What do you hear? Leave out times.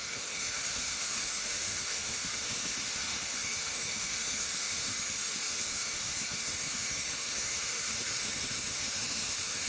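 Log band sawmill ripping through a teak log: the steady, hissing noise of the band blade cutting wood over the machine's running drive.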